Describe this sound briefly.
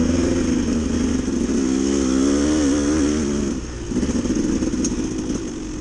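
Dirt bike engine under way, revving up and down constantly as the throttle is worked.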